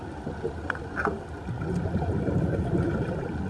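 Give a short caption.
Scuba diver breathing through a regulator underwater.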